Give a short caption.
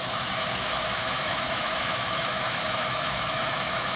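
Hot tap water pouring in a steady stream into a plastic basin of water and wool-scouring detergent, splashing and frothing up suds.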